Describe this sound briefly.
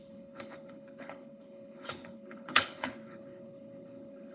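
Lengths of square metal tubing being set down into a jig on a perforated metal welding table: a handful of metal clanks and clinks.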